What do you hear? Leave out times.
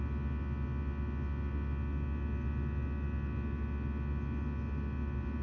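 Airbus A320-214's CFM56 turbofan engines at climb thrust, heard from inside the cabin beside the engine: a steady deep rumble under a stack of steady whining fan tones.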